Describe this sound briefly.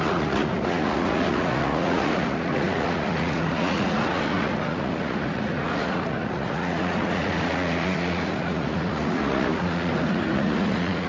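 A pack of motocross dirt bikes racing, their engines revving up and down as they accelerate and shift, with many overlapping pitches rising and falling.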